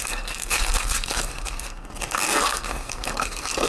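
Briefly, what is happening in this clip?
Foil wrapper of a pack of football trading cards crinkling and tearing as it is ripped open and the cards are slid out.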